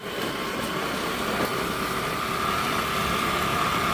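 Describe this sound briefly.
Motor vehicle running steadily, a continuous engine and road rumble.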